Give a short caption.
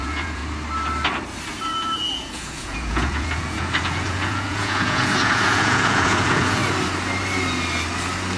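Diesel engines of heavy earthmoving machines working, revving up and dropping back several times under load, with high metallic squeals and a few clanks.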